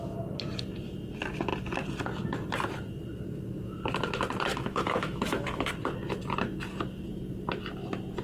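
Crinkling and clicking of a clear plastic container being handled, in two spells of quick small crackles, the second busier and louder, about halfway through.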